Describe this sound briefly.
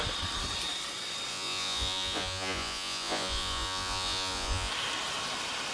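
JASHEN V16 cordless stick vacuum running steadily with a high motor whine, with occasional knocks as the floor head bumps along the wooden floor and skirting.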